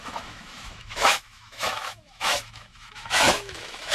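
Short hand broom sweeping across a canvas tarp: about five brisk swishes at uneven spacing.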